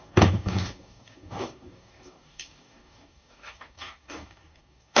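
Knocks and clicks of metal hand tools and parts being handled and set down on a plastic bin lid. There is a loud knock about half a second in, a few lighter taps, and two sharp knocks near the end.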